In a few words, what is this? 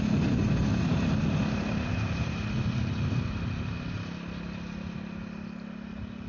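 vehicle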